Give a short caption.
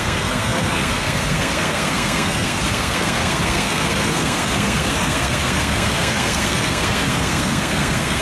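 Steady wind and surf noise, with no single event standing out.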